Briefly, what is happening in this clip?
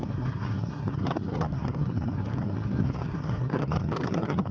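Wind rushing over the microphone of a moving motorcycle, over the steady running of its engine and tyre noise, with louder gusts now and then.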